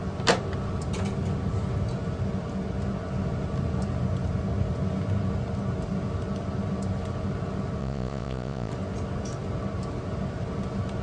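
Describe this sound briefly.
Steady mechanical hum of kitchen equipment throughout.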